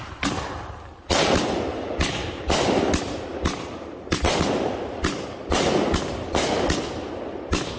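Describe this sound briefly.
PowerBlast 50 Shades of Silver 30-shot firework cake firing.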